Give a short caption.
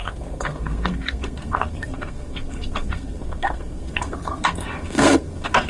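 Close-miked chewing of raw squid sashimi and sea cucumber intestines: many small mouth clicks, with a few louder bites.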